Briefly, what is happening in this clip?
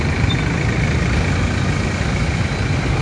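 Steady road traffic noise from motorcycle and scooter engines and heavier vehicles running at low speed through floodwater on the road.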